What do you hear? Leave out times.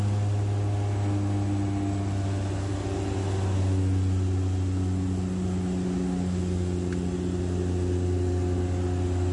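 Passenger plane's engines droning steadily, heard inside the cabin during the climb after takeoff.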